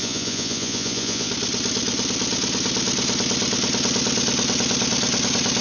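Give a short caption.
Stuart model beam engine running fast on compressed air: a steady hiss of exhausting air over a rapid beat from the piston, valve gear and beam linkage.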